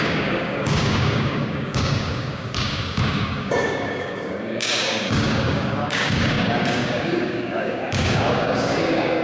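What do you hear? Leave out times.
Basketball bouncing and thudding on a sports-hall court in play, with repeated sharp impacts that ring on in the hall's echo. Indistinct players' voices run underneath.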